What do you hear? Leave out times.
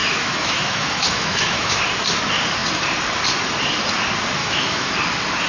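Forest ambience: a steady high-pitched insect drone.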